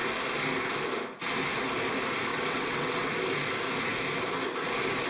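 Impact wrench running steadily on a tight hood bolt, stopping for a moment about one and a half seconds in and then running on. The bolt is being run back and forth, in and out, to work it loose without snapping it.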